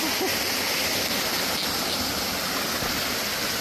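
Woodland stream running over small cascades, a steady even rush of water, with a short faint click about two seconds in.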